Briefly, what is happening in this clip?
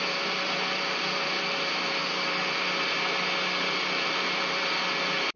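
NutriBullet blender motor blending soaked oats with water.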